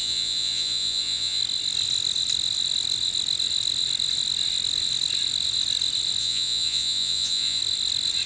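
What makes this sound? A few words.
crickets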